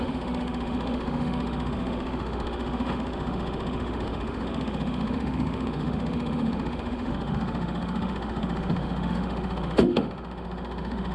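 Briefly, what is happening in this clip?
Boat's outboard motor running steadily at trolling speed.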